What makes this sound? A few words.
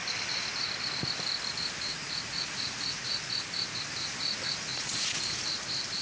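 insect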